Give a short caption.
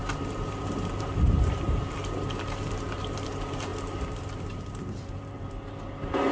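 Strips of vegan spare ribs deep-frying in plenty of oil, a steady crackling sizzle as chopsticks stir them.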